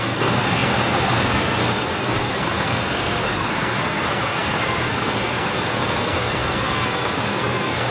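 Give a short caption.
Steady machine noise of a running packaging line, conveyors and labelling machinery, with a constant low hum.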